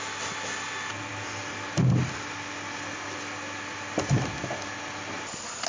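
Two dull thumps of heavy pumpkins being set down on a cement floor, the louder about one and a half seconds in and a lighter one about two seconds later, over a steady faint hum. A short sharp click near the end.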